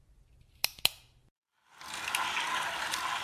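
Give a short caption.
Small ratcheting mechanism: two sharp clicks in quick succession.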